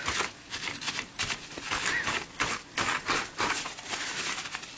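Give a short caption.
Paper towel rustling and dabbing against card, blotting off black spray ink that has beaded up on a wax resist. It is a faint, irregular run of crinkles and light taps.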